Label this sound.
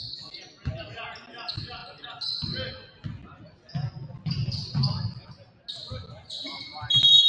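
sneaker squeaks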